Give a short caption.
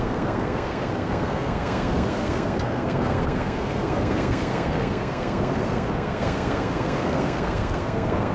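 Ocean surf breaking and washing up a flat sand beach as a steady wash with no distinct crashes, with wind noise on the microphone.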